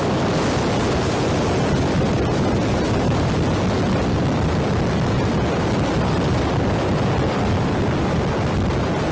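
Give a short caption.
Heavy wind rushing over the microphone of a camera moving at highway speed, a loud, steady rush that drowns out any other sound.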